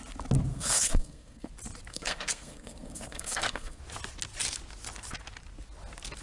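Pages of a Bible being turned, rustling paper in short scattered bursts, with a couple of soft thumps about a second in.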